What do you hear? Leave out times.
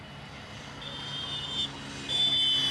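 A motor vehicle passing on the road.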